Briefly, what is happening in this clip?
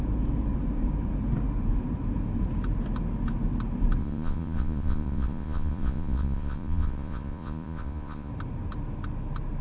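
Inside the cabin of a Mini Clubman: low engine and road rumble.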